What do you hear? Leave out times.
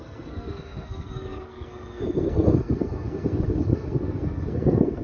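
E-flite Habu STS electric ducted-fan RC jet flying overhead: a faint high whine that falls slowly in pitch as it passes.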